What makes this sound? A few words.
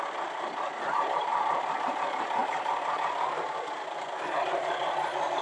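forklift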